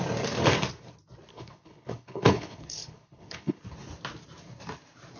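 Packing tape ripped off a cardboard parcel, then the box flaps pulled open with cardboard scraping and rustling. A sharp knock about two and a half seconds in is the loudest sound.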